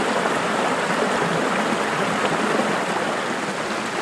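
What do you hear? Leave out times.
Small rocky creek rushing over stones and a little cascade.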